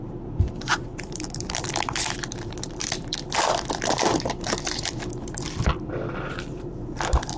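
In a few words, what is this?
card pack wrapper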